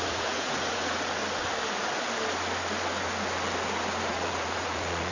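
Fast-flowing river running over rapids: a steady, even rush of water.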